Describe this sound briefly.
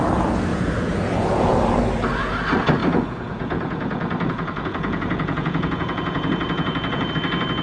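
Road traffic heard from inside an auto-rickshaw, with vehicles swelling past several times.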